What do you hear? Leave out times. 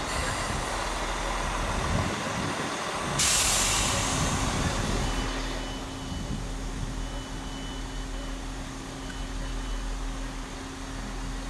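Great Western Railway train running through the station: a steady engine hum.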